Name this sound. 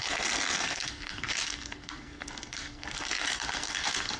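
plastic wrapper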